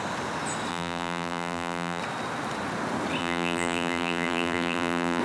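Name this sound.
bird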